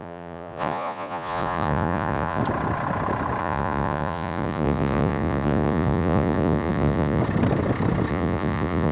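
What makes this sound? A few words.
diesel engine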